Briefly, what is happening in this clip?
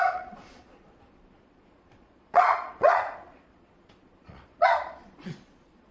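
German shepherd barking protectively: six short, loud barks in three bursts of three, two and one, with quiet gaps between.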